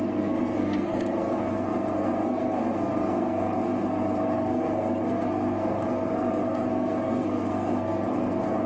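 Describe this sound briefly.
Mini metal lathe running steadily, its motor and drive giving a constant hum with several steady tones.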